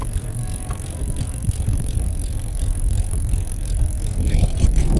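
Tandem bicycle being wheeled along on foot, its rear freewheel ticking steadily over a low rumble, with a brief louder rustle near the end.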